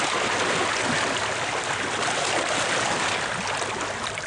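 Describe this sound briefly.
Small waves on the open sea lapping and splashing.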